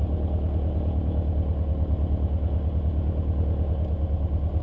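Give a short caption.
Cessna 150's Continental O-200 four-cylinder engine and propeller droning steadily at low power, heard inside the cabin.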